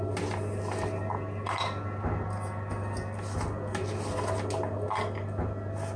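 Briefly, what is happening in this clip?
Handfuls of diced raw zucchini dropped into a nonstick cooking pot, with small clatters as the cubes land and three sharper knocks.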